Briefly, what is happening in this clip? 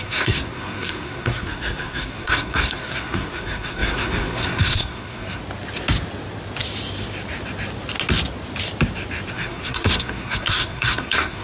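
Block eraser rubbed over cardstock to remove pencil marks: faint, irregular short scratchy strokes, with the card shifting on the mat.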